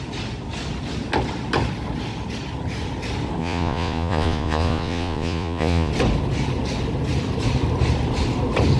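Narrow-gauge open passenger coaches rolling slowly past, with a low rumble that grows louder. Their wheels click over rail joints in pairs, four times.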